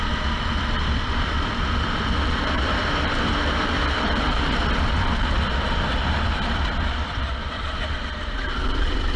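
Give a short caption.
Sodi SR4 go-kart four-stroke engine running continuously under way, loud, with a strong low rumble.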